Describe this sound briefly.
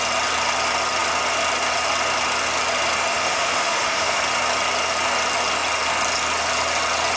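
A steady, unchanging mechanical running noise: a constant hum with hiss over it.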